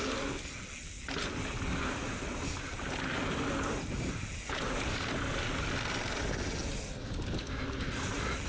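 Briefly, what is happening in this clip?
Wind rushing over a helmet-mounted camera's microphone and mountain bike tyres rolling on dry dirt trail while riding fast downhill, with occasional knocks from the bike over bumps and jumps.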